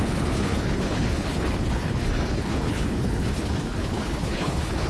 Сквер им. Стальского, Махачкала, Респ. Дагестан, Россия - Caspian Sea
Beach "Moon Coast"